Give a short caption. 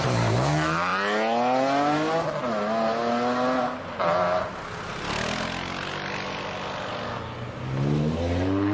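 BMW M5 E60 V10 engines accelerating hard, one run after another: the revs climb steeply in each gear and drop at the shifts.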